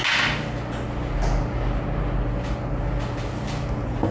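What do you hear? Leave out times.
Scattered light knocks and clicks.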